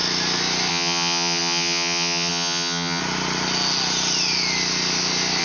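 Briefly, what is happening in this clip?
A 4-inch angle grinder with a metal/concrete cutting blade is cutting slots into well casing pipe to make well screen.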